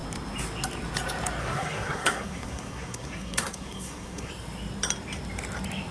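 A metal spoon and a ceramic bowl clinking lightly, a handful of short scattered clinks.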